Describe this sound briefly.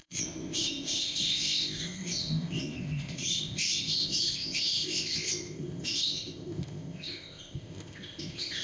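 A group of lovebirds chirping and squawking, many short shrill calls overlapping over a low steady hum.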